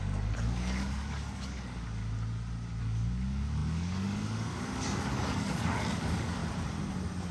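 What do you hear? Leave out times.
Tank 300 SUV's engine revving up and down under load as it crawls up a steep mud slope, its pitch rising and falling several times.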